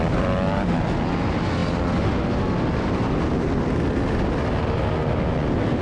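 Motorcycle engine running while riding, its pitch rising and falling with the throttle, under heavy wind noise on the microphone.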